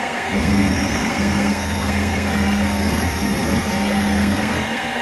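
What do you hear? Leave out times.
Milling machine running, its cutter shaping a round boss on a workpiece held on a rotary table.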